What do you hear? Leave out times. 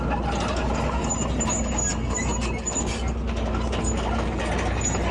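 Diesel engines of a bulldozer and dump trucks running steadily at an earthmoving site.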